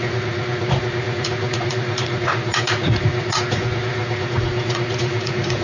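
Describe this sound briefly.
Scattered sharp clicks and taps of small plastic and metal laptop parts being handled while the cooling fan is taken out.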